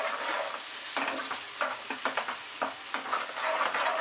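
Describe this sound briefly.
Masala paste sizzling in ghee in a non-stick kadai on a low flame. A metal slotted ladle stirs through it, with frequent short scrapes and taps against the pan.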